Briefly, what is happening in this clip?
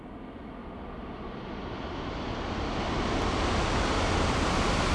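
ALFA-X E956 Shinkansen test train passing at 360 km/h.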